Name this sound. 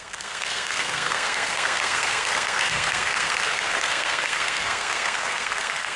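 audience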